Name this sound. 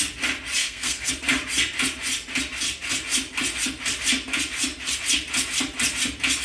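cat scratching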